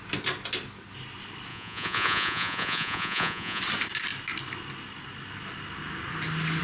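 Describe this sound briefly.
Sharp clicks and clatter of a vintage Märklin H0 model locomotive, tender and coaches being set by hand onto metal track and coupled together, in irregular bursts.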